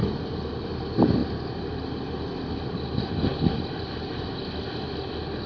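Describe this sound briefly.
A boat's diesel engine running steadily, a constant drone with fixed steady tones over it, broken by occasional short thumps.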